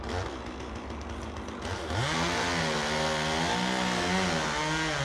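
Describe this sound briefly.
Chainsaw idling low.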